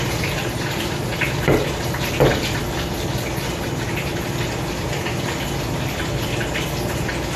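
Two sharp knocks a little under a second apart, about a second in, as a plate is handled on a tabletop, over a steady background hiss.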